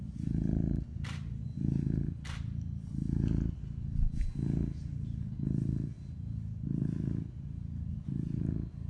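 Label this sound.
cat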